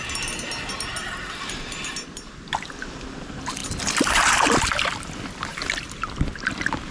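A hooked brown trout splashing and thrashing at the surface of a shallow river as it is brought in, loudest about three and a half to four and a half seconds in, followed by smaller splashes and drips. Before that, the faint whir of a spinning reel being wound.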